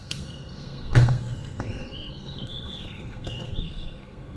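Small birds chirping in the background, with a few light clicks and one louder knock about a second in, as hard objects are handled on a wooden table.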